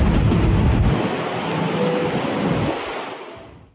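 City street ambience: a steady rush of outdoor noise with a low rumble that drops away about a second in, then fading out to silence near the end.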